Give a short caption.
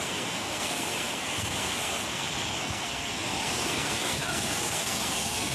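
Surf breaking and washing in over a rocky beach, a steady rushing noise, with wind buffeting the microphone.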